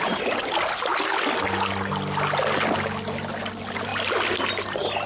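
Water splashing and sloshing as a person wades through a shallow stream and sweeps a woven bamboo basket through the water. A steady motor hum comes in about one and a half seconds in.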